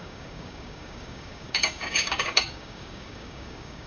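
Loose steel engine-building parts and tools clinking together: a quick cluster of several sharp metallic clinks just under a second long, about two seconds in.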